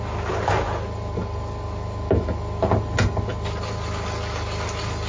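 Coffee beans poured into a hand coffee grinder, then a few sharp clicks and knocks as the grinder's lid and crank handle are fitted, followed by lighter ticking, over a steady background hum.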